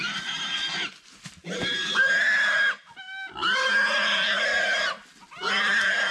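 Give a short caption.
A large pig squealing in about six long, loud screams one after another while it is being hauled and dragged by hand.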